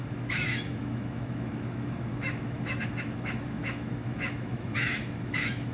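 Tree squirrel alarm-barking: a single bark, then a quick run of short chucks, then two more barks. It is a sustained alarm call given with no cat or dog in sight.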